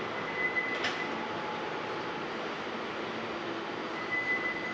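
R46 subway train running past on elevated track, with a steady rumble of wheels on rail. A thin high wheel squeal rises briefly about half a second in and again near the end, with a single sharp click about a second in.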